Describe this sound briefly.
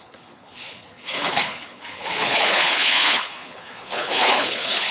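Wallpaper being peeled and rubbed at a wall by hand.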